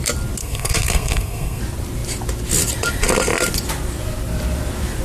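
A few sharp clicks and knocks as a freshly cast block of beeswax is handled and lifted off a wet concrete floor. The knocks come in a cluster about half a second in and again around two and a half to three and a half seconds in.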